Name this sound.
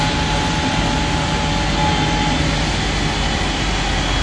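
fire hose nozzle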